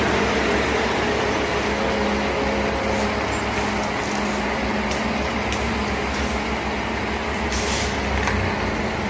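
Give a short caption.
Scania K360 coach's diesel engine running steadily.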